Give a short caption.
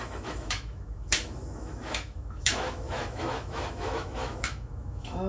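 Sharp clicks and knocks from tools being handled and set down on a work table, over a steady low hum.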